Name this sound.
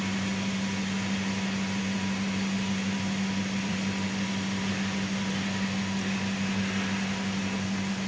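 contactor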